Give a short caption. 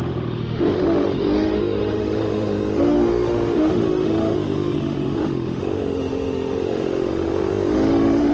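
A 140cc four-stroke single-cylinder pit bike engine revving up and easing off again and again while riding, its pitch climbing under throttle and dropping back between pulls. Strong wind buffets the microphone.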